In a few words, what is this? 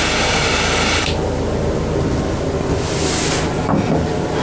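torch lighter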